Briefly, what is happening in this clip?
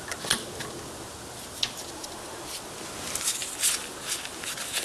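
Hand work on engine coolant hoses and their spring clamps at a thermostat housing: scattered sharp clicks and knocks of the hose clamp pliers and clamps.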